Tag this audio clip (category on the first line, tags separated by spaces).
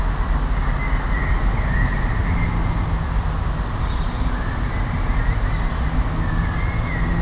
Soundscapes > Nature
meadow soundscape alice-holt-forest natural-soundscape raspberry-pi nature field-recording phenological-recording